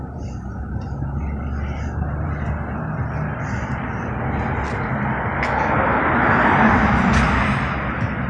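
A car passing along the street: its tyre and engine noise swells to a peak about six and a half seconds in, then fades away, over a steady low traffic hum.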